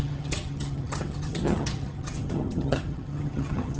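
Panini Optic basketball trading cards being flipped and handled: a string of faint, irregular ticks and snaps as the stiff cards slide and click against each other.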